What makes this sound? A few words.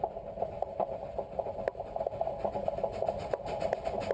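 steam locomotive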